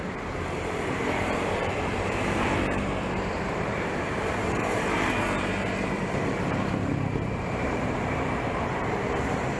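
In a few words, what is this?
traffic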